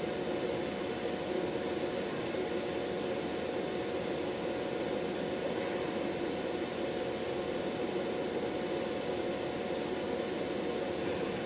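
Large electric fan blowing steadily: a constant broad rushing noise with a thin steady whine underneath.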